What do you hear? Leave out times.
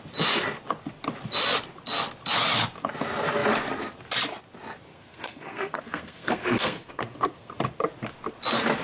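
Cordless impact driver running in short, stop-start bursts with a ratcheting, rapid clicking as it drives 1-inch pocket-hole screws into OSB, with handling clicks between the bursts.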